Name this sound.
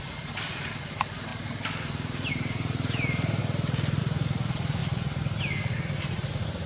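engine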